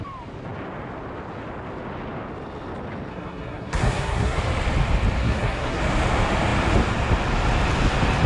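Wind buffeting the microphone of a camera riding on a moving electric skateboard, a steady low rushing noise. About three and a half seconds in it jumps abruptly louder and brighter.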